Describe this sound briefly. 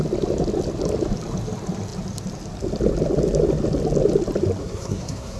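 Scuba regulator heard underwater.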